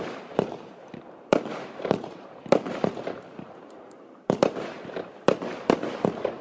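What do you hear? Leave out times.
Klasek Fearful War 25-shot fireworks cake firing.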